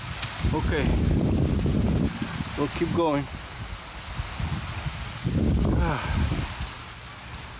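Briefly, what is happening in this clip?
Metal beach sand scoop digging into sand.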